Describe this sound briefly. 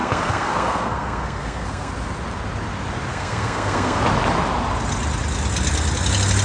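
Street traffic.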